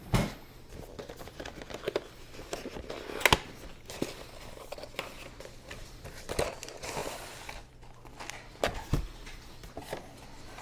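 Cardboard miniatures box being opened and handled: the lid sliding off, cardboard and paper rustling, with a few sharp knocks as box parts are set down on the wooden table.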